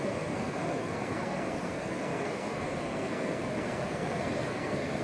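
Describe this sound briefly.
Ocean surf: waves breaking offshore and washing up a flat sandy beach, a steady rush with no clear rise and fall.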